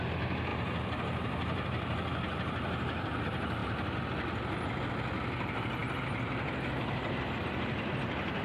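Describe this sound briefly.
Balkar tractor-mounted combine harvester running at a steady, loud pitch as it cuts standing rice.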